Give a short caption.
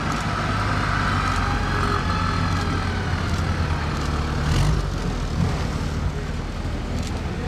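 Several sirens wailing together, each rising and falling slowly in pitch.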